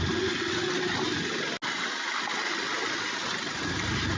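Motorcycle engine running during a ride, with road and wind noise. The sound drops out sharply for an instant about two seconds in, then comes back, with a deeper engine rumble building near the end.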